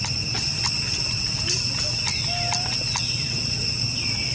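Steady, high-pitched drone of a daytime insect chorus, with scattered sharp clicks and a few short falling calls over it.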